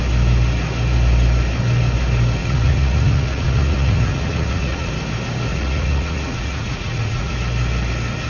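Steady low hum with a faint hiss over it; the hiss drops away near the end.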